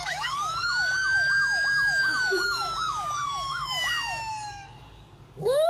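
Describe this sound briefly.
Emergency-vehicle siren: one long wail that rises and slowly falls.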